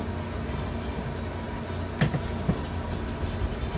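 Pencil sketching lines on a painted wooden board, with one sharp tap about two seconds in and a few faint ticks after, over a low steady hum.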